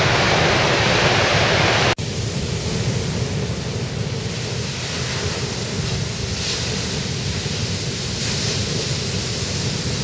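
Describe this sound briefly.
Wind and ocean surf as a steady rush of noise.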